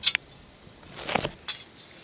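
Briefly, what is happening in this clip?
Light clicks, taps and small metallic rattles of thin sheet-metal parts being handled and set between the electrodes of a micro spot welder.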